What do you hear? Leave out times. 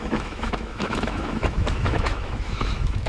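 Mountain bike descending a dirt and rock singletrack.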